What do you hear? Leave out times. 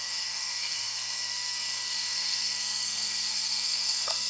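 Cotton candy machine's belt-driven spinner shaft running on its bearing with a steady, high whine. It is running smoothly.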